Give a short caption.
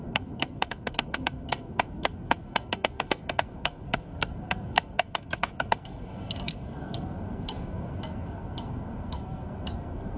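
Pair of drumsticks striking a drum practice pad in a steady, even stream of strokes.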